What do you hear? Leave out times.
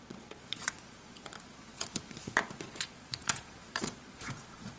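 Hands handling small plastic slime containers and their packaging: scattered sharp clicks and taps.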